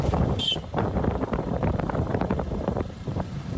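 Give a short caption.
Wind buffeting the microphone on a moving motorcycle, over the motorcycle's running engine: a thick, gusty low rumble with frequent quick thumps.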